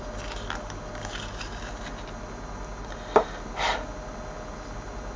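Short dark sepia coloured pencil and its metal pencil extender being handled: one sharp click a little past halfway, then a brief rustle. A steady low electrical hum runs underneath.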